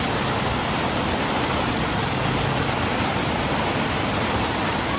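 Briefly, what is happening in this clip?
Mountain waterfall pouring down a rock face and spilling over stone-walled terraced steps: a loud, steady rush of falling water.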